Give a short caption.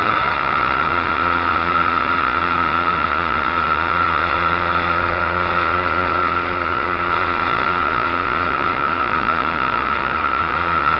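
Street motorcycle engine running while riding.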